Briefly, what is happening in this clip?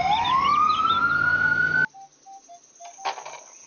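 Ambulance siren wailing.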